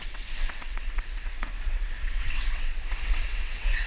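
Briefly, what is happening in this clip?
Wind rumbling on the action camera's microphone and surf washing over lava rocks, with many light clicks from the rod and spinning reel being worked during a fight with a fish. Hissing swells of the surf come and go several times.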